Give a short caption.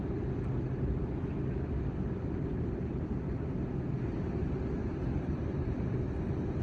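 Steady low rumble of engines and airflow inside an airliner's cabin, unchanging throughout.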